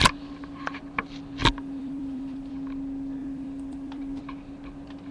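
Knocks and clicks from handling close to the webcam's microphone, two sharp ones about half a second and one and a half seconds in, then lighter ticks, over a steady low hum.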